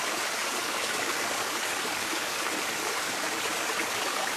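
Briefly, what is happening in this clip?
Small forest waterfall on a stream, water pouring over rocks in a steady rushing splash.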